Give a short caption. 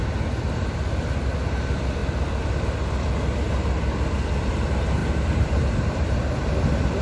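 Steady low rumble of boat diesel engines with the wash of water as an inland cargo barge passes close by.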